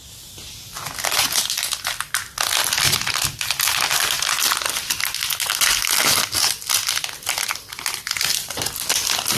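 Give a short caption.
Shiny plastic flow-wrap wrapper of a chocolate-coated biscuit bar being torn open and crinkled by hand.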